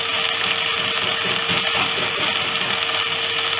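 Curry masala frying in a pan, sizzling with a steady hiss.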